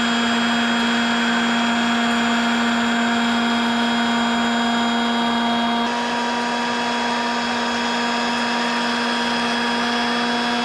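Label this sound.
electric motor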